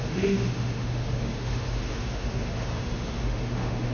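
Steady low hum, the kind a church sound system carries between words, with a word from the preacher's microphone right at the start.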